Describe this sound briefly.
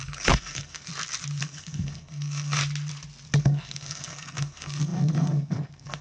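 Padded bubble mailer and its plastic being handled and opened, crinkling and crackling with many sharp crackles throughout. A low hum cuts in and out underneath.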